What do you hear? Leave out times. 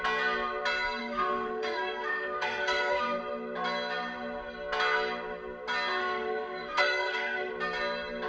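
Full peal of the church's three bells, tuned F-sharp, B and D-sharp and cast in 1582, 1604 and 1947, ringing together.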